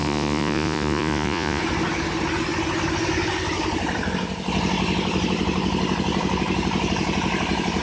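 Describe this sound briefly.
Industrial engine running steadily.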